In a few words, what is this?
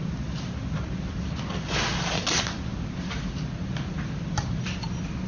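egg roll wrapper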